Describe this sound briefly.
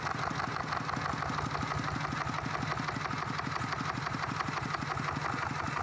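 Vikyno RV145-2 14 hp single-cylinder diesel engine running steadily, its firing beating out a rapid, even rhythm.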